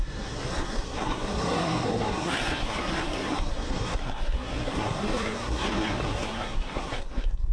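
Demolition debris and scrap clattering and crunching as it is handled over a steel skip, mostly through the middle, over a steady low rumble of heavy machinery.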